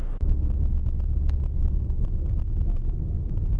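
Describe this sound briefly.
Car cabin noise picked up by a dashboard camera.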